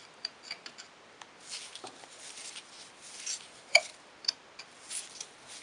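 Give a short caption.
Screwdriver turning the rusted pivot screw of jammed vintage scissors: irregular metal clicks, scrapes and short squeaks as the screw works loose.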